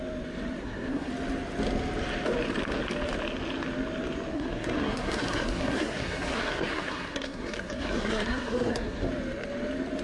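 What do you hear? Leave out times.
Bicycle rolling along a sandy dirt trail: a steady tyre hum that wavers slightly with speed, wind rumble on the microphone, and scattered clicks and rattles from the bike over bumps.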